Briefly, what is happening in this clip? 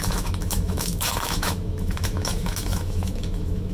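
A foil Pokémon booster-pack wrapper being crinkled and torn open by hand.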